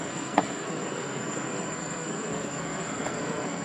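Steady high-pitched insect drone over an even background hiss, with a single sharp click about half a second in.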